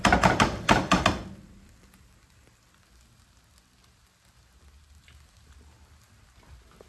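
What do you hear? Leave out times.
Fried rice sizzling in a skillet as it is tossed with metal tongs.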